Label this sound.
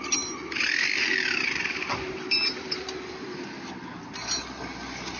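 track gauge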